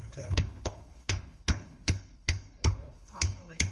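Hammer tapping a bolt through a front leaf-spring eye, about eight sharp metal taps at an even pace of roughly two and a half a second.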